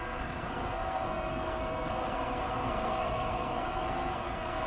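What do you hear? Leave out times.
Reishauer RZ 301-AS CNC gear grinder running under power, not grinding: a steady machine hum with several steady whining tones.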